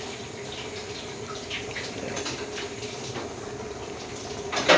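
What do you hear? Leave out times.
Steady hiss of a gas-fired tandoor.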